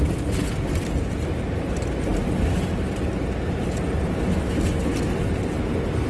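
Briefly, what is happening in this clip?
Road vehicle noise: a steady engine and tyre rumble with scattered rattles and clicks.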